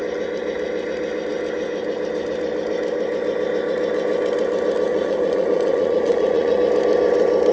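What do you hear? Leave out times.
Electric motors and gearboxes of G scale model diesel locomotives running with a steady whine as they push a snowplow, growing louder as the train comes closer.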